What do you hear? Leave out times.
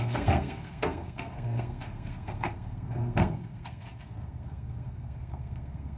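Heavy diesel construction machinery running with a steady low engine hum.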